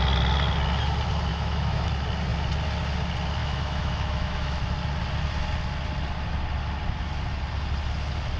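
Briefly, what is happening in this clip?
Fendt 920 Vario TMS tractor's MAN six-cylinder diesel working hard under load, pulling a disc harrow through the soil.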